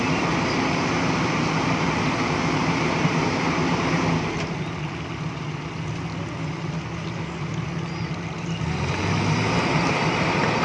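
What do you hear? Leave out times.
Diesel engine of a JCB tracked excavator running as the machine works on a truck's flatbed.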